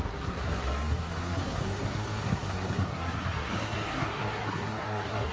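Heavy diesel engines of two semi-tractor units, a Scania and an Iveco, running loud and steady at a drag-race start line, with a faint high whistle rising in the first second.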